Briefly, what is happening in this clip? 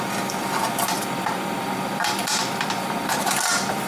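Sheet-metal top cover of a CB radio being fitted back onto its chassis: a string of irregular sharp metallic clicks and taps, over a steady hum.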